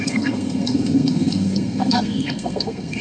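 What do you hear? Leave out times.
Domestic hens feeding from a metal bowl and plate: beaks tapping and pecking at the food, over low clucking. One sharp tap.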